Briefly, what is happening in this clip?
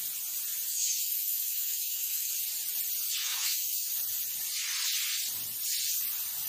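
Small gravity-feed paint spray gun on a compressed-air hose, hissing as it sprays paint onto a wall.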